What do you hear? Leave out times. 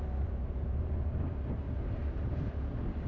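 Steady rumble of riding a motor scooter along a street: wind buffeting the microphone, mixed with the scooter's small engine running at a constant speed.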